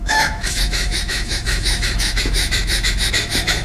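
A woman hyperventilating: fast, shallow panting breaths, about seven a second, faint.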